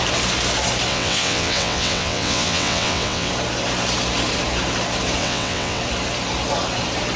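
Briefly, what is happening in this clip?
Steady running and bubbling water from aquarium filtration, over a low electrical hum.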